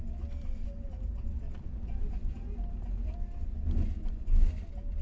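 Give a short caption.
Steady low rumble of a moving bus heard from inside the cabin.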